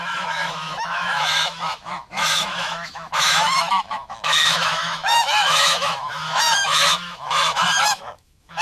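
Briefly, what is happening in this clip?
A flock of birds honking harshly, many calls overlapping almost without pause.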